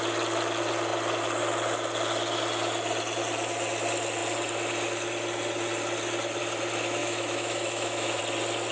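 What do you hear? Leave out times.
Rice combine harvester running steadily, its engine and threshing machinery making a constant hum, heard from on top of the machine beside the grain tank.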